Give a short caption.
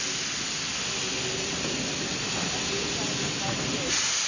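Steam locomotive, GWR pannier tank No. 9600, hissing steam steadily, with several stronger surges of hiss.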